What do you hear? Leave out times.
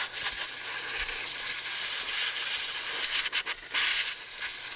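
Compressed air hissing from an air blow gun.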